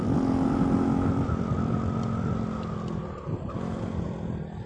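Motorcycle engine running while riding, its steady note slowly getting quieter and a little lower in pitch.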